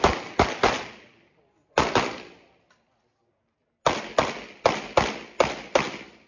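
Handgun shots fired in quick strings during a practical shooting stage: four shots, then two more about a second later, then a string of six. Each shot trails off in a short echo.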